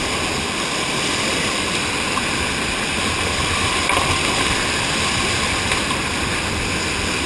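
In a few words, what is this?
river rapids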